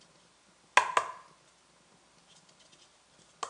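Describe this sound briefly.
Sharp taps and knocks of a plastic dosing cup and dosing funnel against a metal espresso portafilter as ground coffee is tapped into the basket.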